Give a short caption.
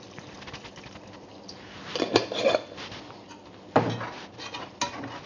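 Metal spoon stirring a chunky chicken-and-squash stew in a pot, knocking and scraping against the pot now and then.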